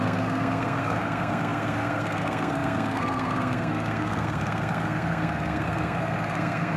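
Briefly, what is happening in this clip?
Farm tractor's diesel engine running steadily under load, towing a lorry stuck in mud.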